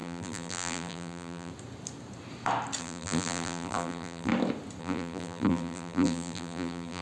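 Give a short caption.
Baked Cambrian clay cookie being bitten and chewed close to the mouth. A few small crackles come first.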